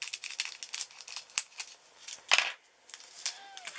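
Small scissors snipping open a plastic bag of diamond painting drills, with many small clicks and plastic rustling and one louder snip or crackle about two and a half seconds in.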